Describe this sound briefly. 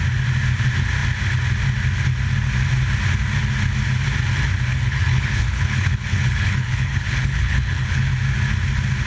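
A drone's motors and propellers running steadily in flight, heard through the camera it carries, with wind rumbling on the microphone underneath.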